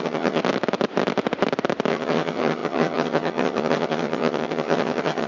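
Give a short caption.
Professional fireworks display firing a dense, unbroken barrage: rapid bangs and crackling with no pause.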